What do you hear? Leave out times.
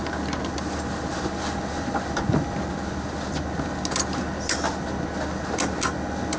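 Cargo tie-down straps being ratcheted and cinched tight around plastic animal carriers.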